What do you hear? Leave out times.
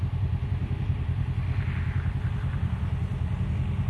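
Turbocharged side-by-side UTV engine revving up and down in repeated sweeps as it is driven around a muddy dirt track, over a constant low rumble.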